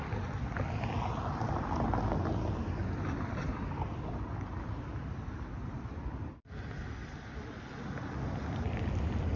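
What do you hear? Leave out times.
Outdoor town ambience picked up while walking.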